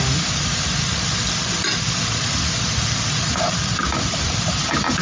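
Diced carrots, peas and onion sizzling steadily in oil in a nonstick frying pan, with one sharp knock about two seconds in. From about halfway, a wooden spoon stirring the vegetables clicks and scrapes against the pan.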